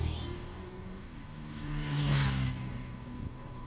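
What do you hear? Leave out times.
Road traffic passing close by.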